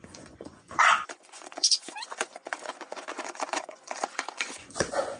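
A small dog gives one short, sharp bark about a second in. Then scissor blades cut along the packing tape of a cardboard box, a run of quick small clicks and scrapes.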